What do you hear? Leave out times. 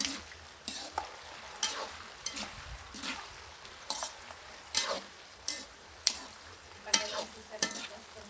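Slotted metal skimmer scraping and clattering against a metal wok as peanuts and garlic slices are stirred while deep-frying, the hot oil sizzling underneath.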